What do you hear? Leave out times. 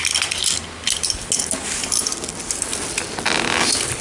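Utility knife cutting through fiberglass window screening.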